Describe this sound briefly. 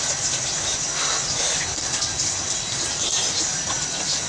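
Spoon clicking against a plate and teeth while eating noodle and meatball soup, with chickens clucking in the background.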